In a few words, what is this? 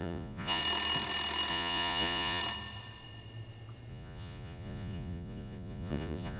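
telephone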